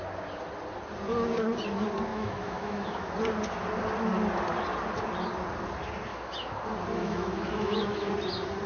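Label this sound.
bumblebee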